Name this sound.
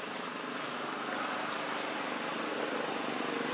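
vehicle engine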